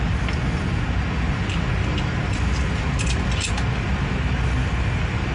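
Hands handling small carburetor parts: a few faint clicks and taps, the sharpest about three seconds in, over a steady low hum.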